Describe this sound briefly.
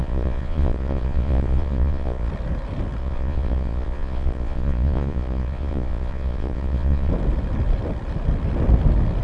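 Wind rushing over the microphone of a bike-mounted camera while the bicycle rides along, with a steady low rumble from the road.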